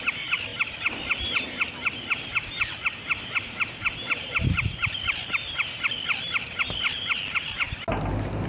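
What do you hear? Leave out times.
Common snipe calling from a perch.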